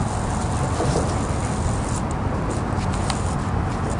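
Wind noise on the microphone: a steady low rumble, with a few faint ticks above it.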